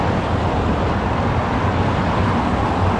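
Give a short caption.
Outdoor heat pump units running: a 1994 Lennox Elite Series HP-25 starting up in heat mode, its compressor humming and its condenser fan rushing, alongside a neighbouring Lennox heat pump running in defrost.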